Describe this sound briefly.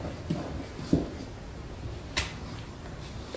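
Wooden spoon stirring flour into a stiff dough in a plastic mixing bowl.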